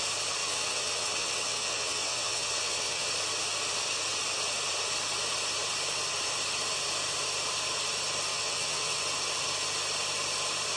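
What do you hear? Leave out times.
FINEPLACER hot gas rework system's heating nozzle blowing hot gas onto a BGA to reflow new solder balls through a stencil: a steady hiss.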